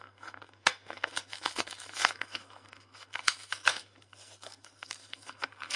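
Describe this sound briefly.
A cardboard toy box with a clear plastic window being torn and crinkled open by hand, in irregular rustles with sharp crackles and snaps.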